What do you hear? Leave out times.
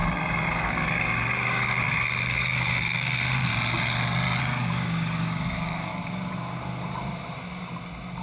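Race boat engine running hard with water spray and wind rushing past.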